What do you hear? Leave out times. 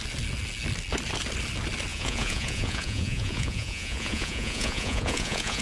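YT Capra full-suspension mountain bike rolling down a dirt trail: tyre noise over the ground as a steady low rumble, with frequent sharp clicks and rattles from the bike.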